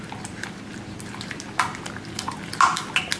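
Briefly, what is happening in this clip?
Silicone spatula stirring and scraping thick chocolate batter in a glass bowl, with clicks and scrapes against the glass that come in clusters.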